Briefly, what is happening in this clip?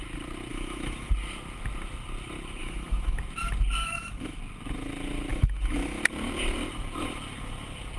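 Dirt bike engine being ridden, revving up and down with the throttle, with rattles from the bike over rough ground.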